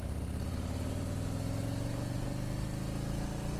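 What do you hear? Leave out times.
2017 Harley-Davidson Street Glide Special's V-twin engine pulling down the road.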